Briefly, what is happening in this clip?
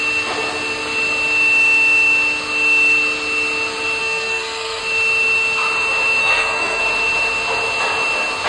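Centrifugal combustion-air blower of a tundish preheater running with a steady whine: a loud, even rush of air carrying several steady tones, the highest one strongest.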